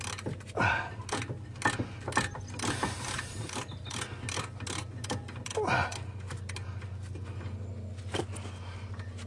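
Irregular metal clicks and clinks as a car's front brake caliper and carrier are handled at the hub, then a fast, even ticking in the second half, with a steady low hum underneath.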